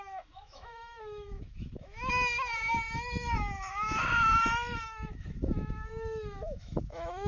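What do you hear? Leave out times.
A small child crying in a string of long drawn-out wails.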